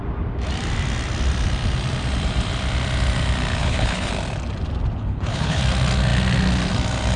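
Bubba battery-powered electric fillet knife running while it cuts a black rockfish fillet. It starts about half a second in, stops briefly past the middle, then runs again.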